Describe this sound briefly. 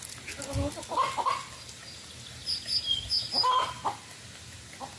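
Free-range chickens clucking softly and pecking at a concrete yard, with short sharp taps scattered throughout.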